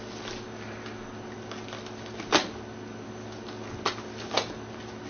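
Box cutter working through the electrician's tape sealing a package: faint scratching with three short sharp clicks, the loudest about halfway through and two more about a second and a half later.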